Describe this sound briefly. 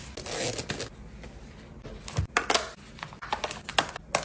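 Handling noises from packing small items into fabric travel pouches: irregular scraping and rustling of fabric and plastic, with light clicks and knocks.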